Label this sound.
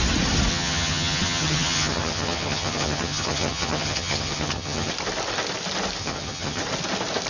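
floodwater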